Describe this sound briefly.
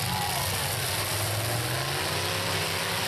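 Several demolition derby cars revving their engines at once, a loud continuous mix of engine notes rising and falling over one another.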